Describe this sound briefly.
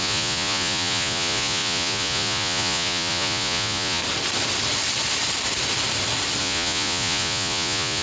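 Pork chops and fried rice sizzling steadily on a hot Blackstone flat-top gas griddle, a continuous even hiss with faint crackles.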